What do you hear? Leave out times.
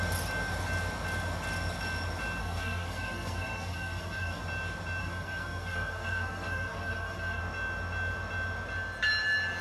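SunRail commuter train: a diesel engine running steadily under a few steady high tones as the train approaches.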